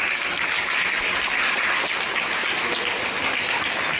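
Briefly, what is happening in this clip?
Audience applauding, many hands clapping together.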